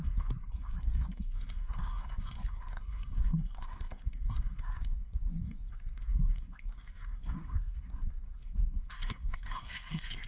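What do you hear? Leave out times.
Seawater sloshing and dripping against the side of a small boat, with scattered knocks from handling, over a low steady rumble.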